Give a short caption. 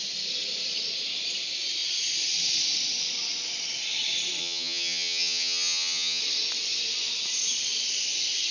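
Many caged canaries singing at once, blending into a steady, dense high-pitched chorus of twittering, over a low background murmur.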